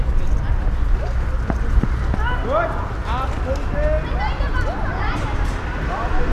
leipzig lindenau, sportanlage friesenstraße
sportfest mit kindern in der sportanlage friesenstraße. kinder und sportlehrer, autos, eichenlaub raschelt am mikrophon.